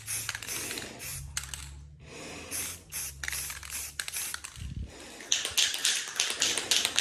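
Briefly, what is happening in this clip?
Aerosol spray can of primer spraying a car's rear wing in bursts.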